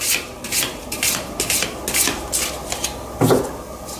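A tarot deck being shuffled by hand: a run of quick papery strokes, two or three a second, with one dull knock about three and a half seconds in.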